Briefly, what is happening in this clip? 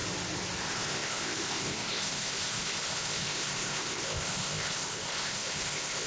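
Scrambled eggs and tomato sizzling in butter in a non-stick frying pan, stirred and scraped with a silicone spatula.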